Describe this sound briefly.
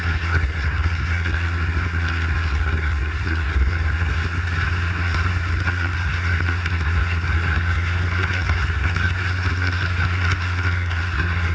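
Arctic Cat snowmobile running at a steady cruising speed on a groomed trail, its engine and track making an even, unbroken drone with a strong low hum and a higher whine over it.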